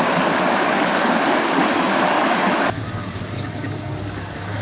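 Water rushing over the stones of a shallow river riffle, cut off abruptly about three seconds in; a fast, high-pitched pulsing chirp follows over a quieter outdoor background.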